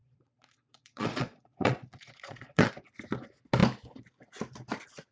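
Cardboard trading-card boxes being handled and pulled from their cardboard case. About a second in starts a quick, irregular run of scraping, rustling and knocks of cardboard against cardboard.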